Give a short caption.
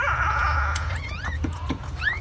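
Newborn Shih Tzu puppy crying in repeated high-pitched squeals that rise and fall.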